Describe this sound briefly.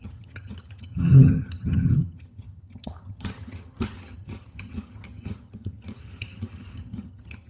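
Crunching and chewing of a chocolate-and-almond-coated Pocky Almond Crush biscuit stick, a steady run of small crisp crunches.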